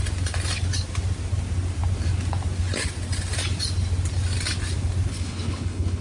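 Whittling knife paring thin chips from a small wooden figure: faint, short crisp slicing clicks at irregular intervals, the sharpest about two and a half seconds in.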